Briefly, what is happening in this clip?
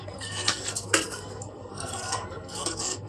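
Tailor's scissors cutting through folded blouse fabric on a stone counter: a run of irregular metallic snips and clicks as the blades close and reopen.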